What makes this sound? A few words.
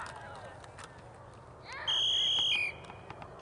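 whistle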